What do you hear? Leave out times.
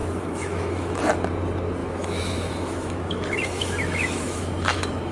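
Outdoor harbour ambience.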